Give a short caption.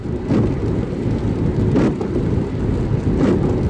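Car driving through heavy rain, heard from inside the cabin.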